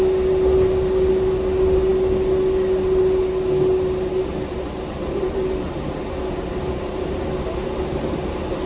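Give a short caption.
Yurikamome rubber-tyred automated guideway train running between stations, heard from inside the front car.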